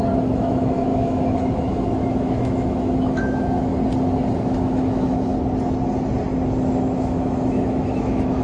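Dubai Metro train running, heard from inside the carriage: a steady rumble with a constant low hum.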